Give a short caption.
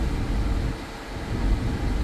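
Cabin noise inside a moving car: engine and tyre rumble on a snow-covered road, with a steady hum.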